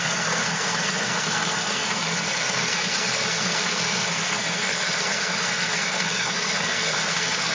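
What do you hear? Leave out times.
Water pouring steadily into the tub of a 1986 Kenmore 60 Series direct-drive top-load washer as it fills for a rinse cycle.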